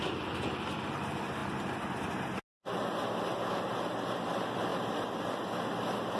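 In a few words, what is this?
farm machinery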